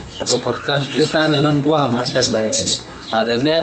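People talking, a low-pitched voice in two stretches with a short pause between, most likely Malayalam speech that the recogniser did not write down.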